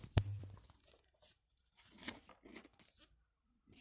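A single sharp knock about half a second in, then a few faint rustles: handling noise from a handheld phone's microphone being bumped and moved.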